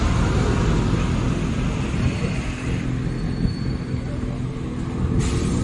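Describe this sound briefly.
City street traffic: cars and a bus passing with engine and tyre noise, steady and fairly loud with a deep rumble underneath.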